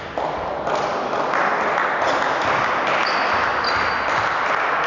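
Table tennis ball bouncing repeatedly, a quick series of sharp clicks, over a loud steady wash of hall noise, with two short high squeaks in the middle.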